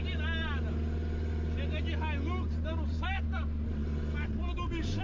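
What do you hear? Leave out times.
Car engine heard from inside the cabin, running at a steady drone while cruising.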